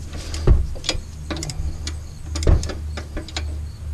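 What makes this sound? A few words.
ratchet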